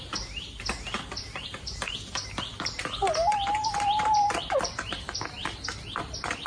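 Backyard chickens feeding, with quick sharp chirps and clicks throughout. About three seconds in, one chicken gives a long, level drawn-out call lasting about a second and a half, which falls away at the end.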